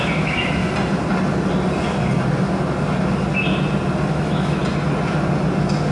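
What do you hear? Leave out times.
Outdoor ambience from a video clip played back over room speakers.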